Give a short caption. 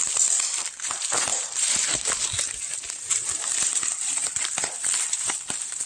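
Plastic bubble wrap being crinkled and handled: a dense crackling of many small clicks.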